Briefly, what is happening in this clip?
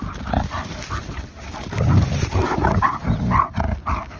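Dogs at rough play, a wolfdog chasing another dog through frosty grass.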